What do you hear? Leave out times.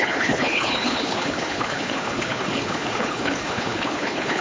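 Steady running water, a trickling, stream-like flow, with short high chirps now and then.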